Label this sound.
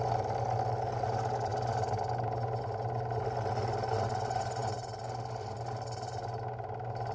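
key-cutting machine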